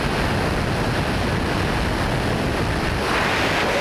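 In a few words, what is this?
wind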